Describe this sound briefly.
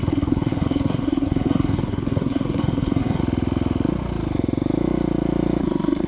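Husqvarna FE350 single-cylinder four-stroke dirt bike engine idling steadily.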